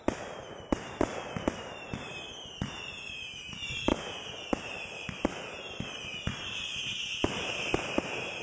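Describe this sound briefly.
Aerial firework cakes firing: a rapid run of sharp bangs as shells burst overhead, with short whistles falling in pitch between them.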